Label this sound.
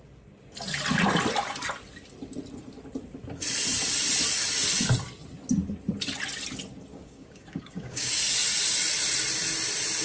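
water tap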